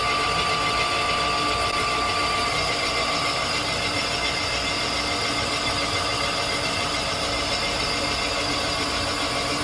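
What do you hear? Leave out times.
Rottler cylinder boring bar cutting a bore in a V8 engine block. A few faint clicks come first.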